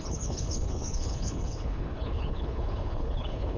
Friedhof Columbiadamm, Berlin - morning ambience, birds, traffic
morning ambience on graveyard Friedhof Columbiadamm. Rush hour traffic noise, aircrafts, construction sounds, many birds: woodpecker, hawk, tits and sparrows in a bush, crows, warbler, finches, a serin (Girlitz) quite close.
(SD702, S502 ORTF)
Berlin, Germany